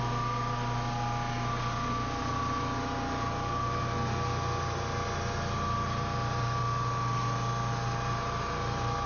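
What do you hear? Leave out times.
Electric drum floor sander running steadily while sanding a hardwood floor, heard right up against the machine: a constant motor hum with a steady high whine over it.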